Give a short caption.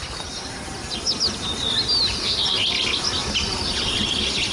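Birds chirping in short repeated bursts of high calls over faint outdoor background noise.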